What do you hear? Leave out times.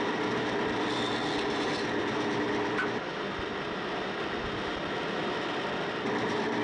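Band saw running and cutting a persimmon wood block.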